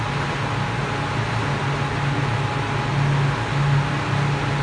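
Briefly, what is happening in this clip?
Steady background noise: an even hiss with a low hum and a faint steady high tone, with no distinct events.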